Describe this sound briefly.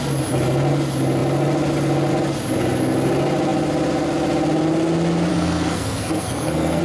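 Tatra 6x6 trial truck's diesel engine revving hard under load as the truck climbs a muddy bank, its pitch rising and falling several times.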